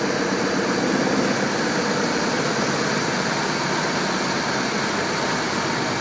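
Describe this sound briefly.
Water taxi's motorboat engine running steadily under way, mixed with the rush of its churned wake water.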